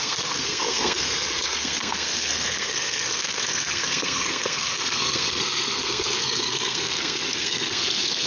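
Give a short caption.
Water running steadily through a small irrigation ditch beside a rice paddy.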